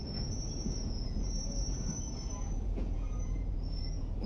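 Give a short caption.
Passenger train coaches rolling slowly alongside the platform as the train pulls in, with a high metallic squeal from under the coaches that wavers and comes and goes over a steady low rumble.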